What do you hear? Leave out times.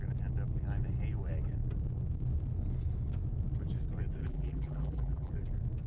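Tyres on a gravel road heard from inside a moving car.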